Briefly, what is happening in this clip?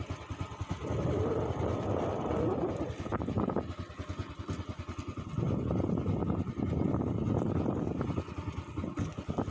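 Small fishing boat's engine running steadily under way, with rapid even firing pulses, wind and water noise on top.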